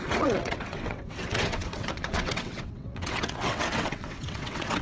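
White paper takeout bag crinkling and rustling as it is handled, a dense run of sharp crackles and clicks.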